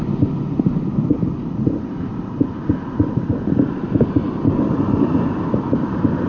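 Riding noise from a touring bicycle rolling along a paved road: many small, irregular low knocks and rattles over a steady faint hum.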